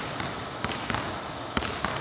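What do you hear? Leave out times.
Basketball dribbled on a hardwood gym floor during one-on-one play: a series of irregular bounces.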